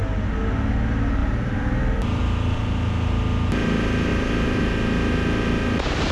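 Boat engine running steadily under way, its note changing abruptly three times.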